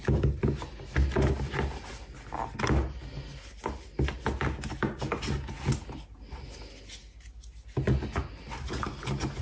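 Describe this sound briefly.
Thick cardboard board books being set down, knocked together and slid into a cardboard tray one after another, giving irregular knocks and taps with rubbing and scraping in between.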